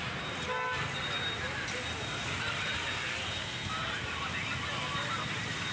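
Road traffic with a steady rumble, and a short single car-horn beep about half a second in.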